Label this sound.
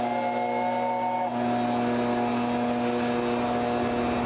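steam locomotive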